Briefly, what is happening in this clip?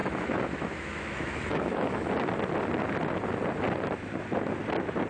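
Heavy wind buffeting on the microphone of an open-cockpit car on the move, with the car's engine running low underneath.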